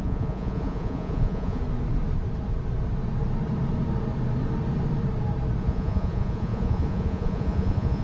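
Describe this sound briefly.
Inside a moving city transit bus: steady engine and road rumble.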